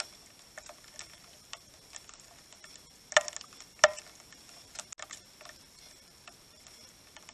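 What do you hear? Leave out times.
Great tits pecking and hammering at seeds and corn, making small sharp taps and clicks that come irregularly and in short clusters.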